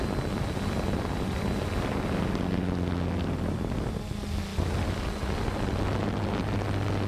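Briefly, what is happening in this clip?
Multirotor drone's motors and propellers running: a loud steady hum over wind-like noise, shifting slightly in pitch now and then, as heard on the drone's own camera.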